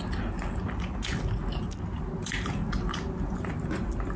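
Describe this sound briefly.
A person chewing bistek Tagalog (soy-and-calamansi beef steak) close to the microphone.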